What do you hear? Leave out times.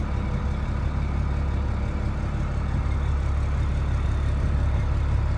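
Caterpillar 3126 six-cylinder diesel engine of a medium-duty truck running.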